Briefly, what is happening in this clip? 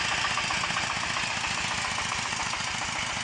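Chinese D30 single-cylinder diesel engine on a water-channel ditching machine running steadily with a fast, even beat while the machine drives along on its cage wheels.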